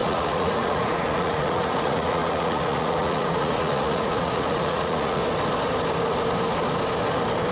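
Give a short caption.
A small high-wing aircraft's engine and propeller in flight, heard from inside the cabin: a loud, steady drone with a constant hum under it.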